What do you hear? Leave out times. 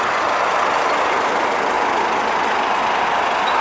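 Mercedes-Benz 710 light truck's diesel engine pulling away and driving past.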